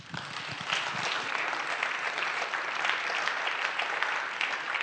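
Audience applauding: many people clapping together, starting a moment in and holding steady.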